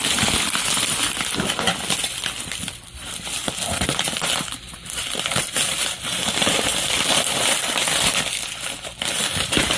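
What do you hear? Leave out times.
Plastic packaging crinkling and rustling as it is handled and unwrapped: bubble wrap and a zip-lock plastic bag, with irregular sharp crackles.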